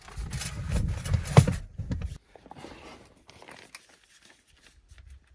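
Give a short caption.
Knocks, thumps and rustling of fabric and bedding as a person moves around on the floor of a hard-shell rooftop tent, with a low rumble from the tent platform.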